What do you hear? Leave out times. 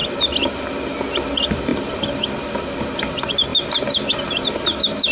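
White Leghorn chicks, about a week old, peeping constantly: a dense run of short, high chirps from several chicks at once.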